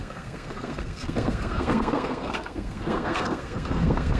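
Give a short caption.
Wind rushing over the microphone of a moving bike, with the rattle and knocks of the bike jolting over a rough trail.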